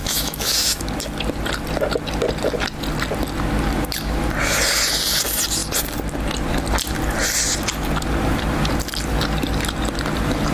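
Close-miked mouth sounds of eating sauced spicy fried chicken: biting and chewing with wet smacking and clicks, and a few louder bites or smacks. A steady low hum runs underneath.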